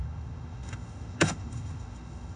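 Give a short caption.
Small sharp metal clicks and taps as a screwdriver and wire connectors are handled while disconnecting an RV refrigerator's wiring, five distinct clicks spread across the stretch.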